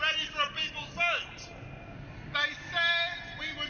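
A man's speech amplified through a public-address system, with a short pause in the middle.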